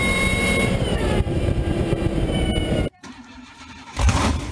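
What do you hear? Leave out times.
The big inboard engine of a speedboat running hard under way, its pitch climbing and dipping as the throttle is worked.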